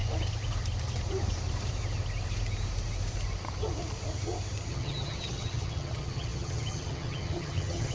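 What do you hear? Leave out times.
Outdoor farm ambience: birds calling faintly.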